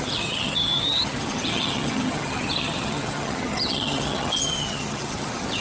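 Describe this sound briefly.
Insects chirping in a steady, high-pitched trill of rapid pulses.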